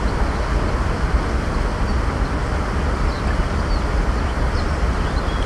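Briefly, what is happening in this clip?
Steady rush of river water around a wading angler's legs, with low wind rumble on the microphone and faint bird chirps.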